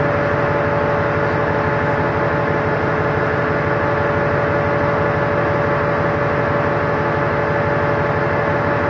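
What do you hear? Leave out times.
Steady drone of a ship's machinery at anchor: a constant hum with several held tones over an even mechanical noise, unchanging throughout.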